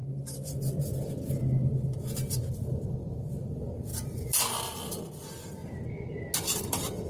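Camp cookware being handled: a few short scrapes and rustles, and one sharp clink or knock about four seconds in, over a low steady hum.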